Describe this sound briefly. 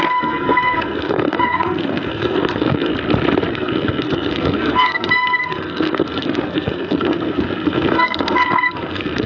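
Mountain bike riding down a snowy trail: a steady rush of tyre and wind noise, with frequent knocks and rattles from the bike over bumps. Several times, the brakes squeal briefly at one steady high pitch.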